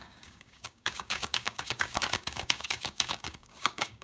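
A tarot deck being shuffled by hand: a rapid run of card clicks and flicks that starts about a second in.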